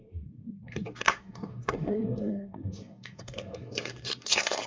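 Hockey card pack wrapper being torn open and crinkled, with cards slid and shuffled by hand: a run of quick crackles and clicks that grows thickest near the end.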